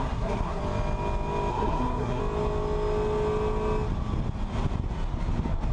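Classic Mini race car's A-series four-cylinder engine heard from inside the stripped, caged cabin, held at a steady high pitch for about four seconds. The steady tone then fades into a rougher sound, and the revs climb again near the end.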